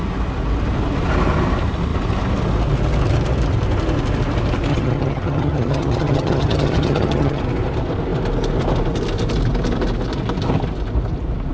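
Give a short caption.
Automatic tunnel car wash heard from inside the car's cabin: water spray and cloth wash strips beating and sweeping over the roof and windshield, a loud, steady wash of noise with a deep rumble beneath.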